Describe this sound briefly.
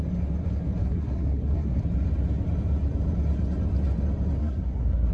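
Light aircraft's piston engine and propeller running steadily at taxi, heard from inside the cabin, with a strong low drone.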